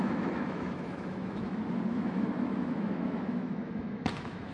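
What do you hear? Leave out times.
Inverted steel roller coaster train running along its track with a continuous rumble that swells and fades several times as it passes through the layout.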